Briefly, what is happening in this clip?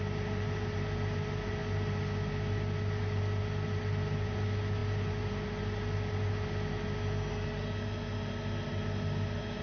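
Electric motor running on a variable frequency drive: a steady low hum with a few constant higher whining tones. The drive is putting out only about 150 V, a low voltage that is apparently overloading the motor.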